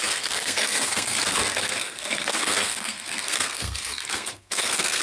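Plastic courier mailer bag crinkling and rustling as it is cut open with scissors and a plastic-wrapped package is pulled out of it.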